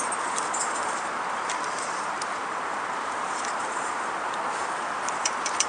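Light crackling and rustling of dry grass and twigs burning and being pushed into a small wood-gas camping stove as its fire is being lit, over a steady faint hiss. A few sharp crackles come near the end.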